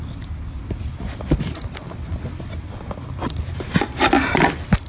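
Handling noise as a sealed card box and the camera are moved about: scattered light clicks and rustles, then a cluster of sharp knocks about four seconds in, over a low steady hum.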